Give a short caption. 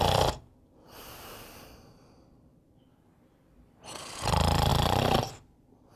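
Snoring.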